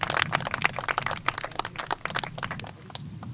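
Scattered applause from a small crowd, many quick claps that thin out and fade away near the end.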